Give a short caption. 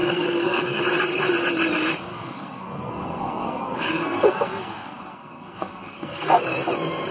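Power drill running steadily under load as it bores down through the metal roof-rack cross members.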